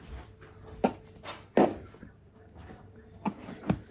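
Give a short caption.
Serrated knife cutting risen bread dough on a wooden cutting board: scattered knocks of the blade on the board and soft sounds of dough being pulled apart and set down.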